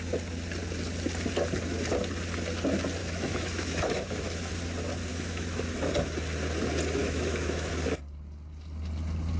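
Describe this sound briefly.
Heavy diesel earthmoving machinery running steadily, with scattered knocks and clatter of tipped stone and rock.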